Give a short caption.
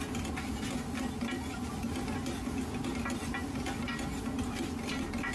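Stir-frying in a wok: a metal spatula scraping and clinking against the wok in quick irregular strokes over the sizzle of food in hot oil, with a steady hum underneath.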